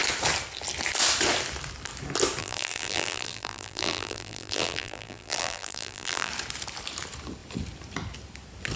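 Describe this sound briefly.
Hands squeezing, stretching and pressing a large glittery slime with foam beads in it, making irregular sticky crackles and little pops.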